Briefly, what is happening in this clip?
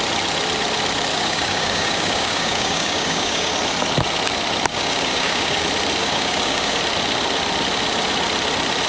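Boat engine idling steadily.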